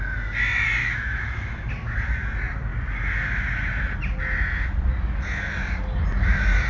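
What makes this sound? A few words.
crow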